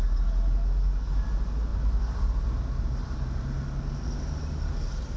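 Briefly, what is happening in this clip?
Car cabin noise while driving slowly in town traffic: a steady low rumble of engine and tyres, with the driver's window open to the street.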